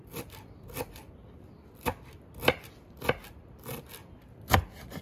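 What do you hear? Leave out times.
Meat and vegetables sizzling in a hot iron saj pan.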